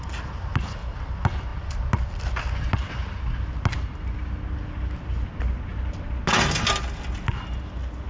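A Molten basketball dribbled five times on an asphalt court, each bounce a sharp slap. The free throw that follows strikes the hoop about six seconds in with a brief rattling clatter, and the ball bounces on the court once about a second later.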